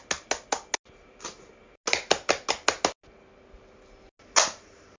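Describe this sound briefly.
Silicone push-pop (Pop It) fidget toys having their bubbles pressed.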